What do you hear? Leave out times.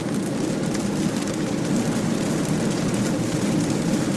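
Heavy rain hitting the car's windscreen and roof, heard from inside the cabin as many fine ticks over the steady road and tyre noise of the car driving on a wet road.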